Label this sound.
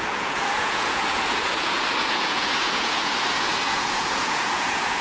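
surf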